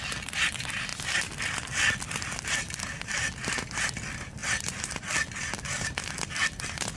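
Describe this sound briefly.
Campfire crackling and popping.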